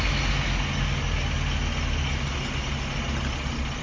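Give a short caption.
Scania N230UB bus's engine running, with the cooling fan roaring continuously, heard from inside the rear of the bus. The fan is stuck on because of a broken fan sensor.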